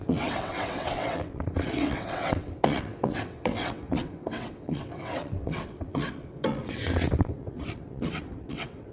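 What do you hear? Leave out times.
Wooden spatula scraping and stirring dry flour around a metal pan, a run of irregular rasping strokes, the flour being dry-toasted.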